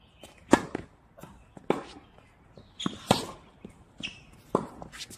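Tennis balls being struck by rackets and bouncing on a hard court: a series of sharp pops, irregularly spaced, the loudest less than a second in and about three seconds in.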